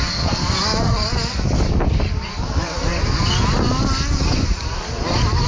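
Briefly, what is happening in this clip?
Radio-controlled short course trucks racing, their motors rising and falling in pitch as they speed up and slow down, over a heavy low rumble of wind on the microphone.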